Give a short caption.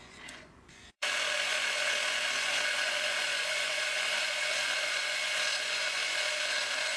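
Corded reciprocating saw cutting through a metal turbo intercooler pipe.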